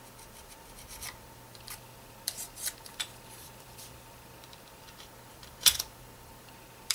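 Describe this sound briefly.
A small screwdriver working against the plastic housing of a handheld РМГ-1 tape head demagnetizer: scattered light scrapes and clicks.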